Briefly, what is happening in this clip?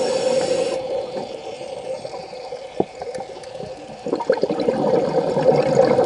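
Scuba regulator breathing heard underwater: four long stretches of bubbling exhalation with quieter pauses between, each breath carrying a short hiss.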